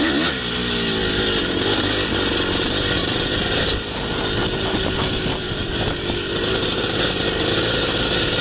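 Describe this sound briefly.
Onboard sound of a twinshock motocross bike racing: the engine revs rise and fall over and over as the rider accelerates and backs off, over heavy wind rush on the microphone.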